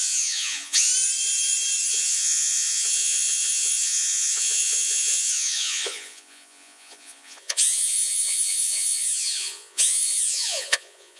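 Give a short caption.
Small corded electric power tool run in five separate bursts.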